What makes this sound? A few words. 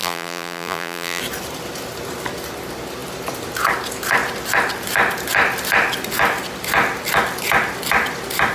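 knife chopping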